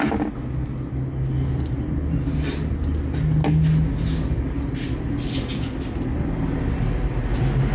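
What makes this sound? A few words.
pliers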